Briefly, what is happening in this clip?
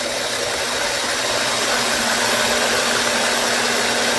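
Electric hand blender with a whisk attachment running steadily, whisking a liquid cake batter in a tall plastic beaker.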